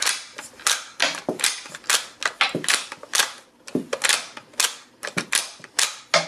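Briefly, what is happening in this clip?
Lever action of a JC Higgins Model 46 (Marlin 56 Levermatic) .22 rifle worked over and over: a long run of sharp metallic clicks and clacks as the bolt opens and closes, cycling .22 Short cartridges from the magazine into the chamber.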